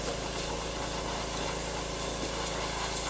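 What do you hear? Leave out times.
Pressure washer running steadily, its motor humming under the hiss of the high-pressure water jet spraying down farm equipment.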